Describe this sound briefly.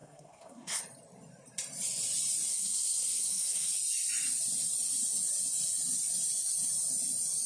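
A few metal clinks of utensils on a pan.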